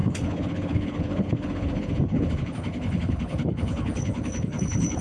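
Ashok Leyland BS-6 diesel bus engine running with a steady low rumble. There are a few sharp clicks near the start, and faint high-pitched tones come and go in the second half.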